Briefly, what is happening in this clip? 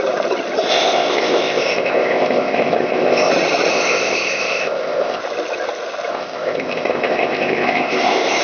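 Underwater recording: a steady low rush of water.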